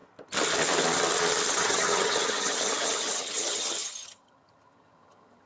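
Cordless electric ratchet running in one burst of about three and a half seconds, from about half a second in, backing out a 10 mm fender liner screw, then stopping.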